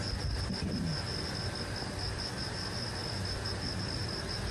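Crickets chirping: a steady, high-pitched pulsing, about five chirps a second.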